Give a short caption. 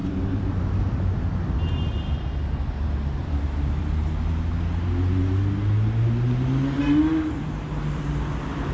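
City street traffic.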